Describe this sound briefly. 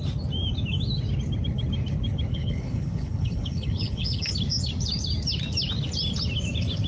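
Songbirds singing in repeated short phrases, one with a fast trill, over a steady low background noise.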